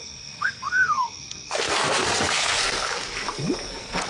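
A person jumping into a swimming pool: a sudden splash about two seconds in, followed by a second or so of water washing and settling.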